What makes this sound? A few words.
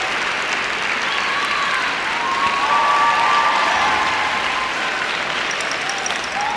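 crowd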